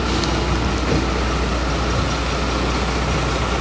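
A car engine idling: a steady low hum that holds even throughout.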